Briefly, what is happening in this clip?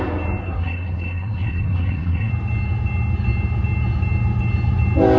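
Approaching BNSF diesel freight locomotives.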